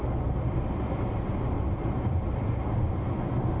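Steady low rumble of a car's engine and tyres on asphalt while driving, heard from inside the cabin.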